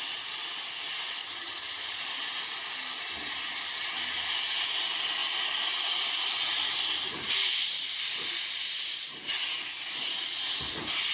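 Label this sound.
steam locomotive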